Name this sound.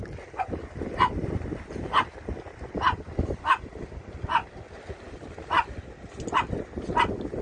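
dog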